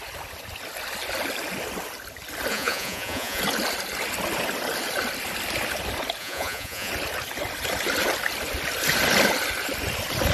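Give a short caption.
Small lake waves lapping and splashing onto a paved boat ramp at the shoreline, swelling and easing irregularly in loudness.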